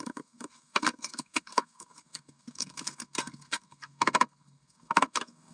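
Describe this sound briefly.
Tools and small hard pieces clicking and clattering on a wooden workbench as they are picked up and set down: a quick, irregular run of sharp knocks.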